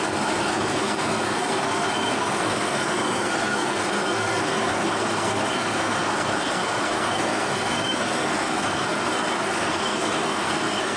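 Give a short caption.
Wolf paper sheeter with inline printing unit running at speed: a steady, loud mechanical clatter with a fast, even rhythm and a steady whine over it.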